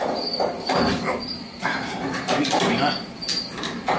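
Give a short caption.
Steel clunking and scraping as a hooked rod pries a thick round slug out of a hole plasma-cut in 1-inch steel plate, with several sharp knocks. A cricket chirps steadily behind it.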